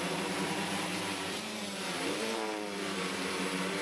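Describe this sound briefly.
Large octocopter drone's electric motors and propellers spinning up and lifting off.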